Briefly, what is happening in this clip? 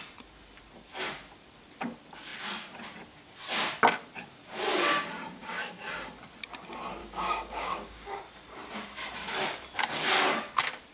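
HGH15 linear guide carriages being slid onto their steel rails and the C-Beam assembly moved about on a wooden workbench: a series of metal sliding scrapes, clicks and knocks.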